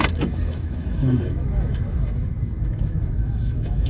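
A car door latch clicks open about a quarter second in, followed by a low steady rumble.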